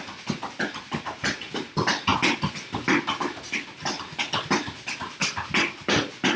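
Soccer ball tapped quickly back and forth between the insides of a person's feet, with shoe scuffs on a floor mat: a run of short, soft taps, irregular, several a second.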